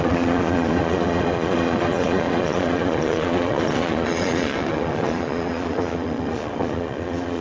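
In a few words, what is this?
passenger train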